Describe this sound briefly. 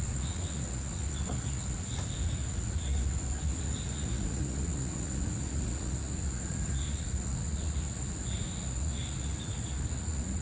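Crickets and other insects calling: a steady high-pitched trill with scattered short chirps, over a low steady rumble.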